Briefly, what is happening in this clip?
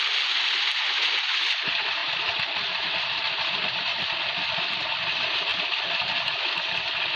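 Rainwater runoff rushing steadily over a muddy, stony path.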